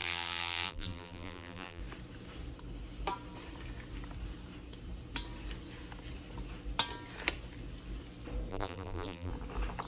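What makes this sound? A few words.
kitchen utensils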